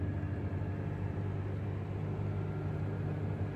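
Car driving along a road, heard from inside the cabin: a steady low engine and road hum.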